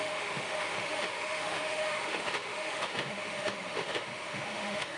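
A 300-watt two-speed electric hand mixer runs steadily, its twin beaters whipping egg whites into a white foam. The motor hum carries a few light clicks and fades out near the end.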